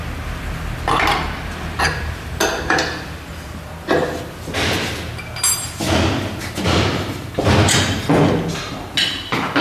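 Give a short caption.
Irregular metallic clanks, clinks and knocks from a hand-operated HDPE pipe butt fusion machine being worked by hand: its steel clamps and carriage being moved and adjusted, and its electric facing tool handled. A low hum runs underneath.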